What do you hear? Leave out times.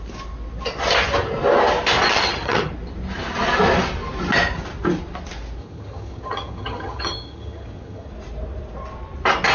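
Metal clinking, knocking and scraping from a metal casting mold and tools being handled.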